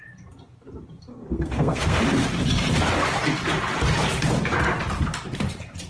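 A cat falls into a filled bathtub and thrashes in the water, loud splashing that starts about a second in and lasts some four seconds as it scrambles out over the rim.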